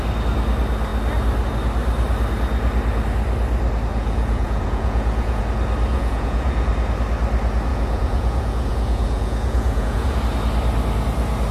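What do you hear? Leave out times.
Wind buffeting a phone microphone: a loud, continuous low rumble that flutters rapidly.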